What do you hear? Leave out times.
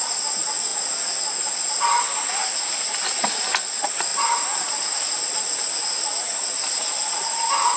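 Steady, high-pitched insect chorus.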